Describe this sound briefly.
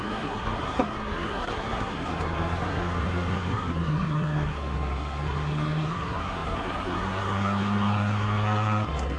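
Land Rover Discovery driving along a gravel dirt track: the engine runs steadily, its note stepping up and down with the throttle, under the rumble of tyres on loose stones.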